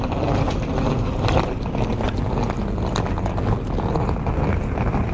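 Wind rumbling steadily on the microphone while moving along a railway station platform, with scattered clicks and knocks from footsteps and wheeled luggage.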